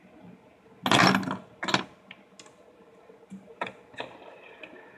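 Fidget spinners clicking and clattering against each other and the wooden tabletop as they are stacked and handled: a loud clatter about a second in, a sharp clack just after, then a few lighter clicks.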